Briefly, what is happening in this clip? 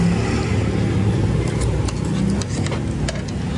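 A motor vehicle's engine running close by, a steady low rumble, with a few light clicks over it.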